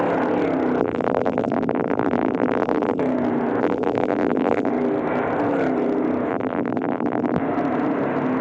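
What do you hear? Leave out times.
A field of NASCAR Whelen Euro Series V8 stock cars racing, a loud continuous engine noise with several engine notes overlapping, rising and falling as the cars ease off, accelerate and pass by.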